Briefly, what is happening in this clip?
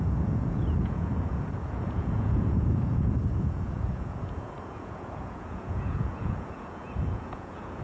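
Wind buffeting a camcorder's built-in microphone.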